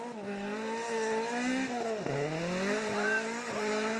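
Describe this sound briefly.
Rally car engines accelerating hard on a gravel stage, revving up through the gears with repeated sharp drops in pitch at each upshift.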